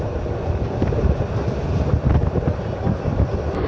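Express passenger train running at speed: a steady rumble of the coaches on the track, with wind buffeting the microphone and a few faint clicks.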